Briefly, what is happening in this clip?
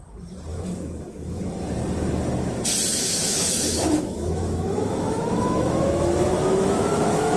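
PAZ-32054 bus's ZMZ-5234 V8 engine, running on LPG, heard from inside the cabin as the bus pulls away.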